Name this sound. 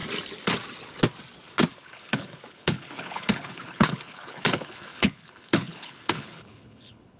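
knocks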